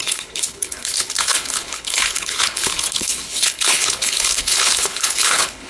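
Foil wrapper of an Illusions football trading-card pack being torn open and crinkled by hand: irregular crackling rustles and tearing that die down near the end.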